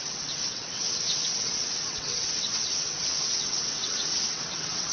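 Insects shrilling in a steady, high-pitched chorus that swells and eases slightly.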